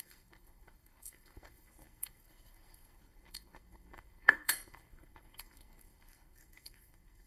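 Close-up chewing and small mouth clicks of someone eating rice and pork curry by hand. About four seconds in come two sharp metallic clinks close together, the aluminium pestle knocking against its metal mortar bowl as it is set back in.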